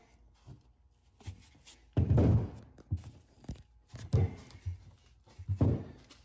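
Three dull thunks, with lighter knocks between, as a shock absorber and its rubber boot are handled and knocked against a workbench.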